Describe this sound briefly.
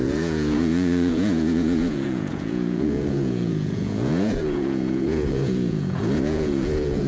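2007 Honda CRF250R's four-stroke single-cylinder engine under hard riding on a dirt track, its pitch repeatedly winding up and dropping off as the throttle is opened and closed through corners and straights.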